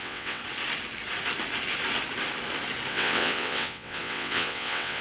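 Tissue-paper wrapping being pulled open and handled, rustling and crinkling with a brief lull about four seconds in.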